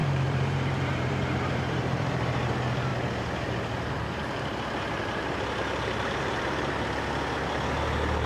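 Semi truck's diesel engine running at low speed as the tractor pulls slowly past: a low, steady drone that weakens in the middle and grows louder again near the end.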